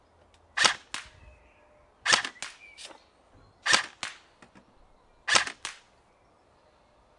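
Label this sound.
airsoft rifle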